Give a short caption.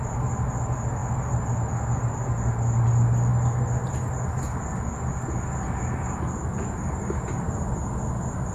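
A steady chorus of insects trilling, a high, finely pulsing tone, over a low steady hum.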